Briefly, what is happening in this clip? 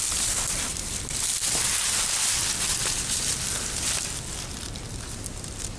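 Footsteps and rustling through dry pine needles and brushy undergrowth, coming in bursts with quieter spells between.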